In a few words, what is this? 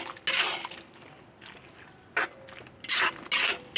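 spatula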